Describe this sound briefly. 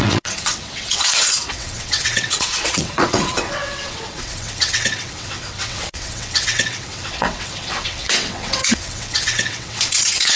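A steady machine hum under loud hissing noise while a heavy disc-plough steel blade is worked in a water trough.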